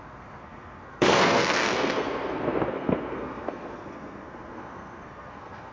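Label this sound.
firecracker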